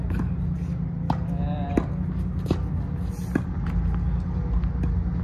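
Tennis ball struck back and forth with racquets in a net volley exchange: about four sharp hits, each under a second apart, then a pause.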